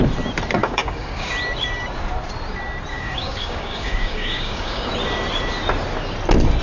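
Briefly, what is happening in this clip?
Doors of a 2010 Ford double-cab pickup being shut.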